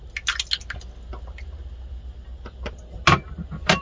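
Canned diced tomatoes plopping and splashing wetly into a pot of broth, in a few quick splats in the first second. Two sharp knocks follow about three seconds in, half a second apart, the loudest sounds.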